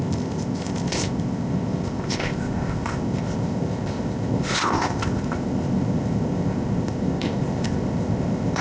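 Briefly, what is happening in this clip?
A hollow chocolate egg being cracked apart by hand and its contents handled: a scattering of sharp cracks, crinkles and small clicks.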